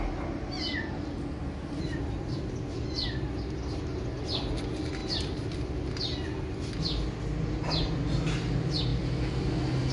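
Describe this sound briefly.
Calico kitten mewing over and over.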